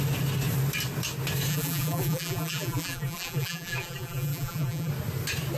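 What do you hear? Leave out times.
A metal spatula and ladle scrape and clank against a wok as Hokkien noodles are stir-fried in their broth, with many sharp strikes. Underneath is a steady low hum.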